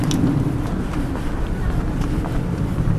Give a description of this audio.
this is one of my first recordings with my new sony PCM D50 recorder; I was walking in south-southeastern direction; the recording started at the marked point; latitude: 35.82823783098033, longitude: 139.90608483552933) Japan Präfektur ChibaMatsudoShinmatsudo, ５丁目